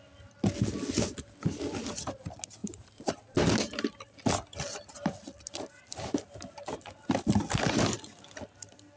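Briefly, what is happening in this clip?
Packing tape and cardboard being torn off a plastic-wrapped parcel, with the plastic wrap crinkling, in irregular rips and rustles of varying loudness.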